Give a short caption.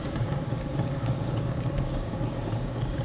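HO scale model train with an on-board camera running along the track: a steady motor whir and wheel-on-rail rumble.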